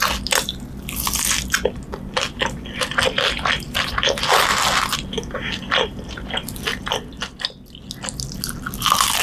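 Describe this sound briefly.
Close-miked crunching and chewing of deep-fried Korean corn dogs, one coated in fried potato cubes.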